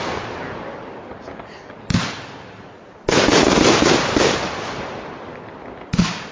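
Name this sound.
fireworks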